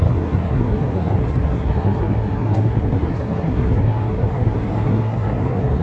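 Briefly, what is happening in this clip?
Steady low rumble of traffic.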